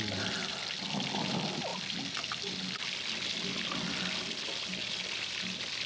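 Tap water running steadily into a sink: an even rushing hiss.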